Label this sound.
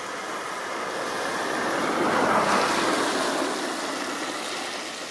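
vehicle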